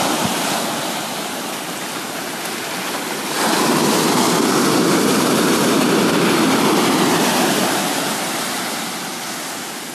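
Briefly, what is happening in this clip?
Ocean surf breaking and washing up a sandy beach, coming in slow swells that rise and fade.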